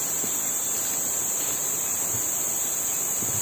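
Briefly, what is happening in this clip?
Steady, high-pitched chorus of forest insects droning without a break.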